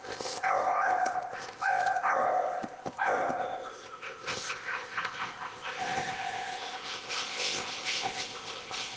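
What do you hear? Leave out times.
Dogs barking and yelping in several short bouts, with a steady hiss between the bouts.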